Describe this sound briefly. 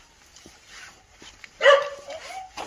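Small dog barking at cats in short bursts.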